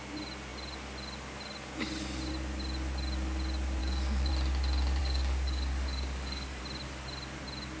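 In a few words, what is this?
cricket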